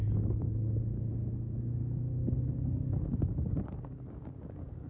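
Subaru WRX STI's turbocharged flat-four engine heard from inside the cabin, running at steady revs under way, then easing off about four seconds in as the level drops.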